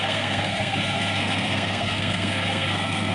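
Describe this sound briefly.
Harvesting machine's engine running steadily and loudly, with a constant low hum.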